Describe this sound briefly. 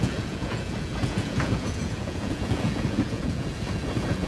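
Freight train of tank cars rolling past close by.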